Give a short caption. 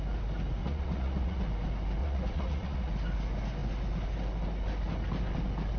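Loaded container wagons of a freight train rolling past close by: a loud, steady rumble and clatter of steel wheels on the rails.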